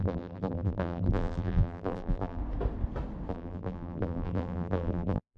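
Running footsteps on a paved path, about three strides a second, over a steady low rumble of wind and handling on a handheld camera. The sound cuts out completely for a moment near the end.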